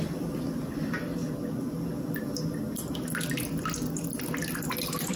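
Water running and splashing from the spigot of a glass water dispenser jar into a container, growing fuller about halfway through, over a steady low hum.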